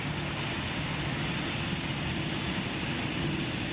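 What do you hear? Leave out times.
Boeing 737 BBJ's CFM56 turbofans running loud as the jet touches down and rolls out.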